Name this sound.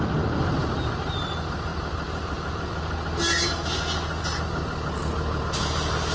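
bus engine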